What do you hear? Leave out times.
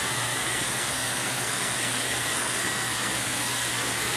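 A steady, even hiss of outdoor ambience, strongest in the high pitches and unchanging throughout.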